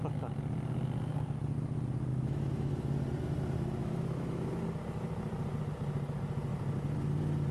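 Motorcycle engine running at low, steady revs while the bike creeps through traffic. The source is most likely the rider's own Kawasaki Ninja ZX-6R 636 inline-four.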